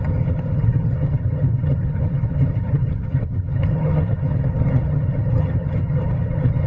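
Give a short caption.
Steady, loud, muffled rumble picked up by a handlebar-mounted GoPro Hero 2 in its waterproof housing as a bicycle rolls along a wet paved path: road vibration and wind on the camera case, with no distinct events.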